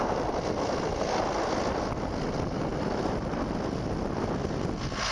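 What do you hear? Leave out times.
John Deere 6410 tractor's 4.5-litre four-cylinder diesel engine running as the tractor drives, under heavy wind noise on the microphone.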